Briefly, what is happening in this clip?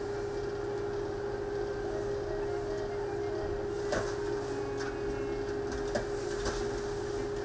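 A steady electrical or machine hum with one constant tone running throughout.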